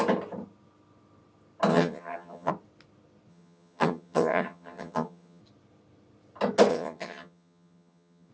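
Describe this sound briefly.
A hexagonal steel collet block being set into the jaws of a milling-machine vise, clamped and taken out again: four bunches of metal clinks and knocks over a faint steady hum.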